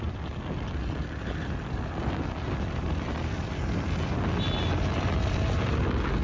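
Motorcycle engine running under way, with wind rushing over the microphone, getting gradually louder.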